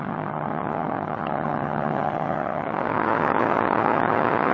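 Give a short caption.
Jet airliners on final approach.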